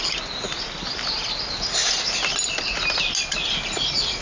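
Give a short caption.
Metal spoon clinking and scraping against a ceramic soup bowl now and then during eating, with steady high chirping in the background.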